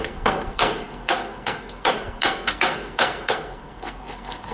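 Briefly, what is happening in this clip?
A claw hammer strikes a steel chisel to chip out a hole in a plastered wall.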